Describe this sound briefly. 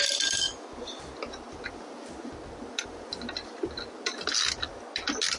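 Hand tools and metal hardware clinking and clicking while the kickstand's bolt and nut are tightened.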